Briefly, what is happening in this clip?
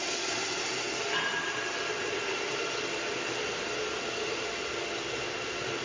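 Electric crusher running steadily with a constant whine over a grinding rush, breaking up chunks of pressed cocoa cake fed into its hopper.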